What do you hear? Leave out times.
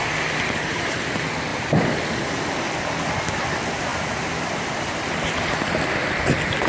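Steady rush of a shallow creek running over rocks, with footsteps knocking on the swinging footbridge's deck.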